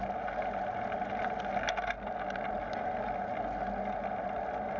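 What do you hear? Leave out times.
Steady riding noise from a bicycle rolling along a paved street.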